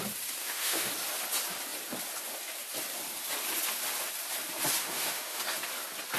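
A steady hiss with a few faint knocks and rustles.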